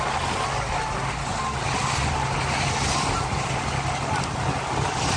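Fishing boat's engine running steadily under way, with water rushing along the hull.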